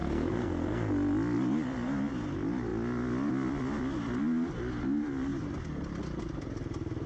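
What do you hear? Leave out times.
Enduro dirt bike engine, heard close up from on the bike, revving up and dropping back over and over as the rider opens and closes the throttle.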